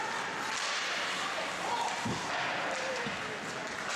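Ice hockey play in a rink: a few sharp clacks of sticks and puck and a heavier thump about two seconds in, over steady rink noise, with faint shouting voices.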